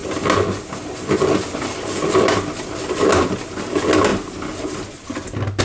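Plastic salad spinner spun by hand as fast as it will go, spin-drying wet compression stockings: a whirring broken by a sharp plastic clack about once a second, a creepy noise.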